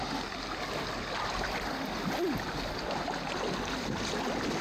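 River water sloshing and swirling around the legs of someone wading through it.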